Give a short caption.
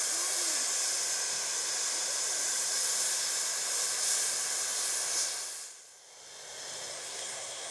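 Small steam locomotive standing in steam, with a steady hiss of steam blowing off.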